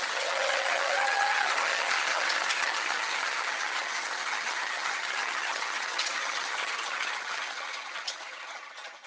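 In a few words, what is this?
applause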